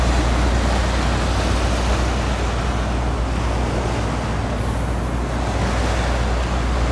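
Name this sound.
cargo ship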